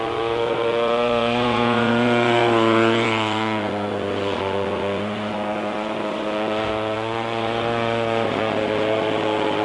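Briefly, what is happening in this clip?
RCGF 20cc two-stroke gasoline engine and propeller of a Seagull Decathlon 120 model airplane in flight, its note rising and falling with throttle and passes.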